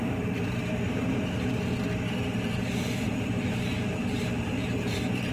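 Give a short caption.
Chinese laser cutter running as it cuts a printed paper sheet: a steady mechanical hum.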